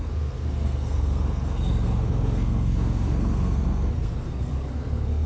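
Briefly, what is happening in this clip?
Bus on the move, heard from inside the passenger saloon.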